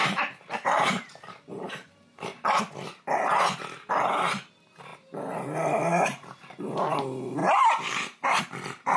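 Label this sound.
dog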